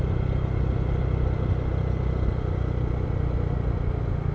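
A vehicle driving along at a steady speed, its engine and road noise a steady low drone.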